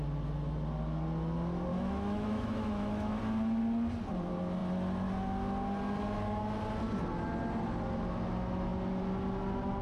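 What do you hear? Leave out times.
Alfa Romeo 1600 GTA's twin-cam four-cylinder engine, heard from inside the stripped race car's cabin, working through the gears.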